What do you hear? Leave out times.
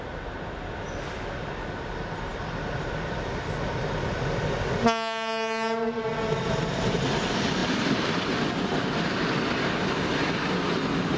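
2M62 two-section diesel locomotive hauling a work train, approaching with a rumble that grows steadily louder.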